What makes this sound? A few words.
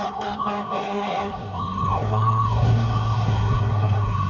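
fire truck siren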